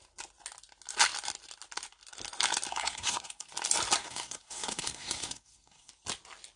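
A foil trading-card pack (Panini Mosaic basketball) being torn open, its wrapper crackling and crinkling densely for about five seconds, then a couple of brief crinkles near the end.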